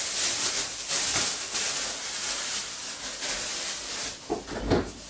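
Thin plastic bag rustling and crinkling as it is handled, then a few knocks and a low thump about four and a half seconds in.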